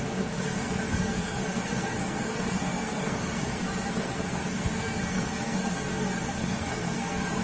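Steady hum and whir of a parked Kintetsu 80000 series 'Hinotori' electric train's onboard equipment running at standstill: an even hiss with several steady tones over a low hum.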